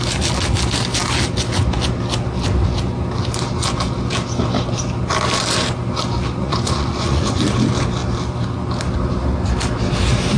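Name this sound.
cutting machine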